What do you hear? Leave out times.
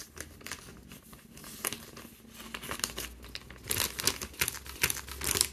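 Thin clear polyethylene plastic bag crinkling as it is handled in the hands.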